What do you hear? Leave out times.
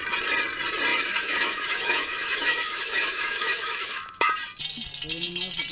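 Dalda vegetable shortening sizzling loudly as it melts in a hot iron kadai, stirred with a perforated ladle.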